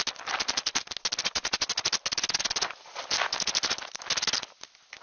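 Hand ratchet wrench clicking rapidly as it turns the threaded rod of a coil-spring compressor, backing the compressor off to let the strut's coil spring extend. The steady run of clicks breaks into shorter spells about halfway through and stops near the end.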